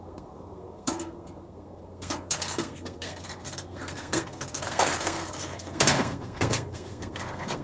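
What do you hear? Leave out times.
Wood fire crackling inside a small titanium tent stove.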